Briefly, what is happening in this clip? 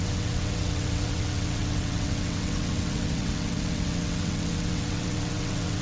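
Steady hiss with a low electrical hum, the background noise of an old videotape recording, with no distinct sounds.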